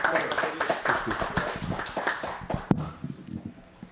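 Hands clapping in applause, with voices talking over it; the clapping thins out and stops about three seconds in.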